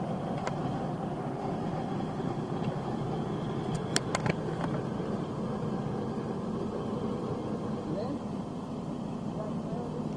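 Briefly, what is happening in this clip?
1988 International 8300 truck's diesel engine idling steadily.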